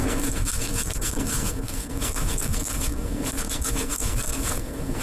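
Ink applicator scrubbing on a paper page in quick, short scratchy strokes, blending pink ink onto the paper.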